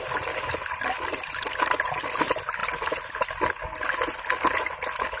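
A hand stirring water in a plastic bucket to dissolve fertilizer: faint, irregular sloshing and swishing.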